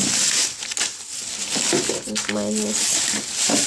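Plastic shopping bag and soft plastic mayonnaise pouches rustling and crinkling as they are handled and taken out, with a few light knocks as items are set down. A short murmured voice comes in about halfway through.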